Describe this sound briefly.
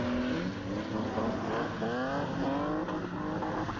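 BMW drift cars' engines revving up and down again and again through slides.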